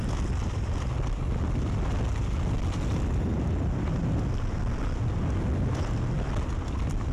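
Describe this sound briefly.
Heavy wind buffeting on an action camera's microphone during a fast downhill mountain-bike run, a loud steady rumble. Under it, scattered knocks and rattles come from the bike's tyres on dirt and loose gravel.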